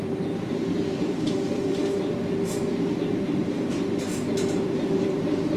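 A steady low drone with a held hum, played over loudspeakers from the soundtrack of a short art film, with a few faint clicks above it.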